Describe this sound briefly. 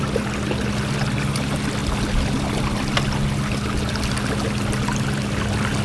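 Water rushing and gurgling along a canoe's hull under way, over the steady hum of an electric trolling motor.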